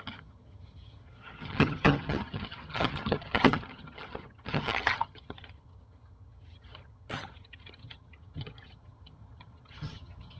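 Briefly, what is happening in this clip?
Cart parts and packing being handled: cardboard and plastic wrapping rustling and crackling in long stretches, with scattered sharp knocks and clinks of loose metal parts being picked up and set down.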